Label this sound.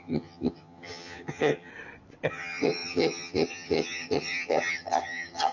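child crying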